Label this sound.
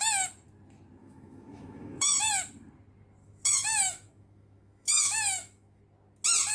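squeaky toy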